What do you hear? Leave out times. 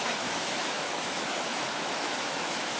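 Loud, steady rush of a whitewater river rapid: churning river water.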